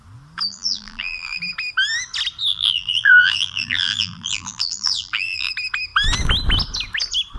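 Oriental magpie-robin singing a fast, varied run of clear whistled phrases, with a brief rustle about five and a half seconds in.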